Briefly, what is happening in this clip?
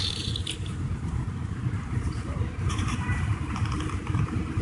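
Dry fallen leaves crackling and rustling.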